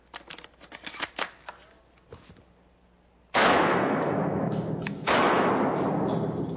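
Two shots from a Beretta 12-gauge semi-automatic shotgun, about a second and a half apart: first a slug, then a waterfowl shotshell. Each shot rings out in a long echo on an indoor range. Before the shots there are a few faint clicks of the gun being handled.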